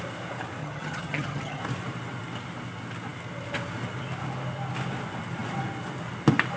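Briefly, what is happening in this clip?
Hands and a sponge rubbing through a dog's wet, lathered coat, soft and faint over a steady low background hum.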